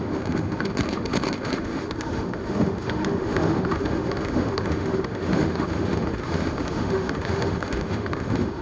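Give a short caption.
Bicycle rolling along a paved road: steady tyre noise with a gritty crackle, small rattles and a few sharp clicks from the bike.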